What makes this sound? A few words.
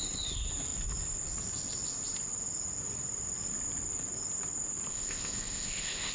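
insects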